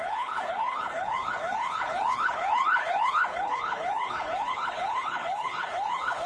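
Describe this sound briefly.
Ambulance siren sounding a fast yelp.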